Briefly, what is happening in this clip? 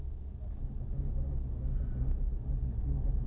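Car driving through town traffic, heard from inside the moving car: a steady, loud low rumble of engine and road noise.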